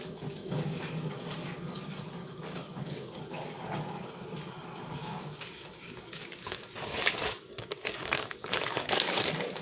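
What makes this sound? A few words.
plastic wrapper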